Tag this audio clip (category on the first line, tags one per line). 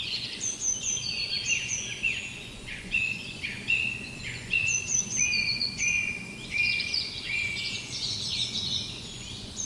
Soundscapes > Nature
Dendrophone
nature
field-recording
weather-data
modified-soundscape
natural-soundscape
raspberry-pi